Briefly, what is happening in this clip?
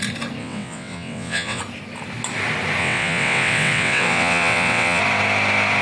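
Hands rubbing and mixing crumbly flour-and-sugar dough in a metal bowl, with a few light clinks against the bowl.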